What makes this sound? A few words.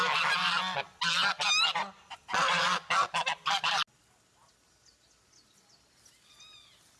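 goose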